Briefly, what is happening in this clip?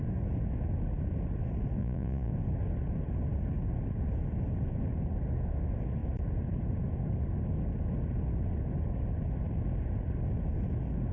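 Car driving on a mountain road: a steady low rumble of engine and tyre noise that holds even throughout.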